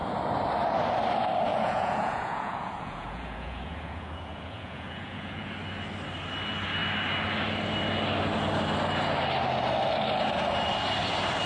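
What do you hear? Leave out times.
Twin rear-mounted turbofan engines of an Embraer ERJ-145-family regional jet on landing approach: a steady jet roar that swells as the plane draws near, with a high whine that slowly falls in pitch as it passes.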